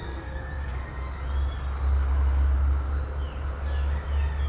Villavicencio, Meta, Colombia - Amanecer llanero
Singing birds all over the place very early in the morning.
For a better audio resolution and other audios around this region take a look in here:
José Manuel Páez M.